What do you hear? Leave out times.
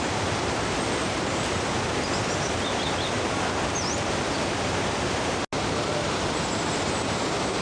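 Steady rushing outdoor background noise with a few faint high bird chirps.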